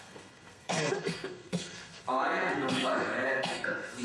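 Several coughs in quick succession about a second in, followed by a man's voice, drawn out and sustained for over a second.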